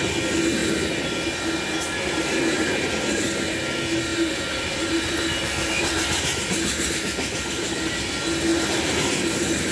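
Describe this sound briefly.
Covered grain hopper cars of a freight train rolling past close by: a steady rumble and clatter of steel wheels on the rails, swelling and easing as the cars go by.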